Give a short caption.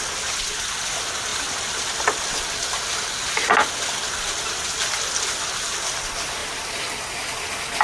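Kitchen knife scraping and pressing ground spice on a stone slab.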